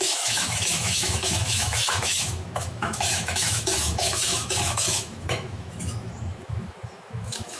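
Steel spoon stirring thick batter in a stainless steel bowl, scraping and clinking against the sides about three or four times a second. The stirring stops about five and a half seconds in.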